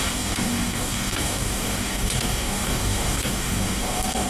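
Small screwdrivers clicking and scraping against the spindle motor mount of a DVD loader as the motor is levered out: a few light, scattered clicks about a second apart, the sharpest about two and a half seconds in.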